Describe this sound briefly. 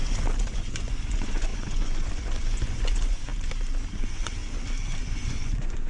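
Enduro mountain bike ridden fast down a rough dirt forest trail: steady wind rush on the rider-mounted camera's microphone and tyre rumble, with the chain and bike rattling and clicking over bumps.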